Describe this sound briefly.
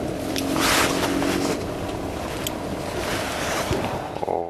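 Steady low rumble of wind and sea on the microphone, with a few sharp clicks as pliers work a hook out of a small pufferfish's mouth.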